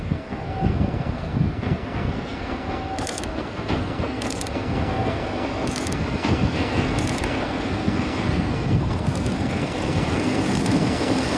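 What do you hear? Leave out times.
Works train of chiki flat wagons loaded with rails, hauled by an EF65 electric locomotive, rolling past. The wheels clatter over the rail joints.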